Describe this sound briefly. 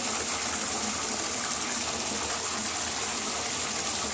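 Bathtub tap running steadily, water pouring into a shallow pool in the tub.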